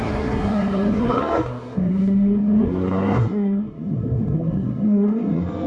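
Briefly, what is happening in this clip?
Dodge Charger Scat Pack's 392 Hemi V8 accelerating hard, heard from inside the cabin. The engine note climbs in pitch several times, each climb ending in a quick drop as the transmission shifts up.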